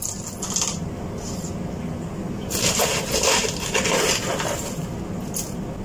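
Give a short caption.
Dry Douglas fir bark chips and grit clattering and crunching as potting mix is handled into a small plastic pot.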